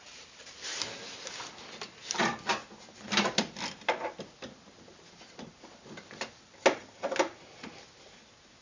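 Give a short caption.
Handling noise as a rubber serpentine belt is worked by hand around engine pulleys: scattered clicks, knocks and rubbing of belt against metal and plastic.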